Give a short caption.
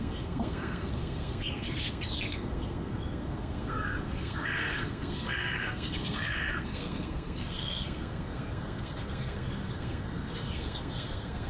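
Early-morning outdoor birdsong: scattered small birds chirping.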